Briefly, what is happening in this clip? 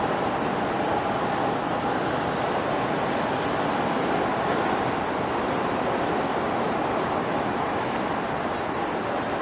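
Steady rushing background noise of a large stone-and-plaster mosque hall.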